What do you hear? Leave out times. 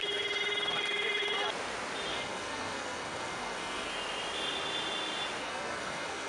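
Steady rushing of a river in flash flood, its fast, swollen water making an even noise throughout.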